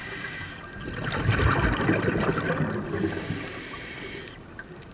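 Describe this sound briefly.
Scuba diver's exhaled breath bubbling out of the regulator, heard underwater.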